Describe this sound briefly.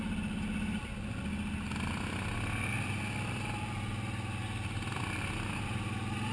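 Can-Am Outlander 800 ATV's V-twin engine running over rough ground, with the throttle opened several times.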